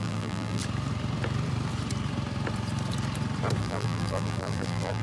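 Boat motor idling steadily with a low hum, with a few light ticks and knocks from a catfish being unhooked from a yo-yo line and handled in the boat.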